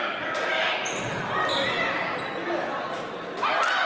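Live basketball game sound in an echoing gym: the ball bouncing on the hardwood, a few short high sneaker squeaks, and indistinct shouting from players and spectators.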